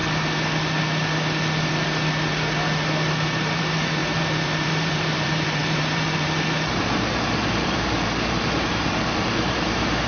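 Fire engines running steadily, an even engine drone with a steady hum. About seven seconds in the sound changes abruptly to a deeper, steady rumble.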